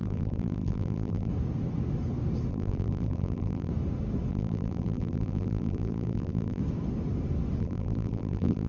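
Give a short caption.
Pickup truck on the move.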